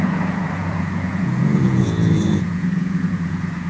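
A low, steady hum with a brief higher-pitched tone near the middle.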